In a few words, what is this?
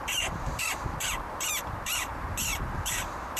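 animal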